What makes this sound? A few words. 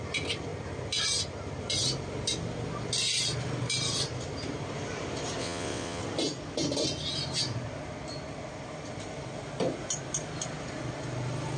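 wok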